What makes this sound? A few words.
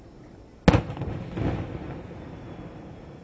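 fireworks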